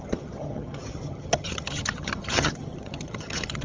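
A Pop Mart Skullpanda blind box being opened by hand: a few sharp clicks and taps as the box is handled, then the crinkling and tearing of its foil inner bag. A steady low background rumble runs underneath.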